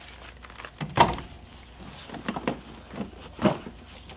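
Rubber air-intake hose being worked loose and pulled off a throttle body by hand: scattered rubbing and clicking handling noises, with a sharper knock about a second in.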